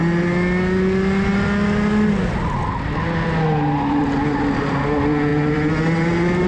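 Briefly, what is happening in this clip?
Rotax DD2 race kart's 125cc two-stroke single-cylinder engine at racing speed, heard onboard.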